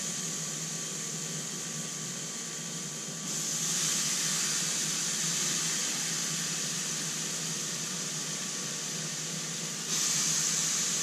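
Pork steaks sizzling on the hot grate of a Power Smokeless Grill, the sizzle stepping up louder about three seconds in and again near the end as another steak is laid on. The grill's smoke-extraction fan hums steadily underneath.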